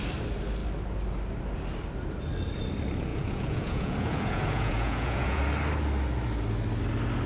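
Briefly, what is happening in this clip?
Heavy city road traffic heard from a moving scooter in a bike lane.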